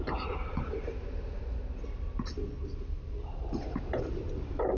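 Tennis ball struck softly by racquet strings and bouncing on a hard court: a series of light pops and taps at uneven spacing, the loudest a little over four and a half seconds in.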